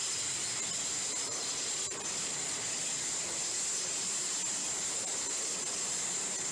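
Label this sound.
train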